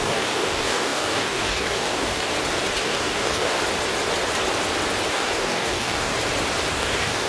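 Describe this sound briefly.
Steady rain falling, an even unbroken hiss.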